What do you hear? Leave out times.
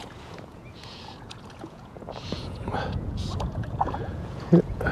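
Water splashing and sloshing in short bursts.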